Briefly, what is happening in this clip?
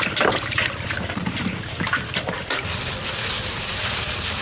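Knocks and rustling of handling the fruit.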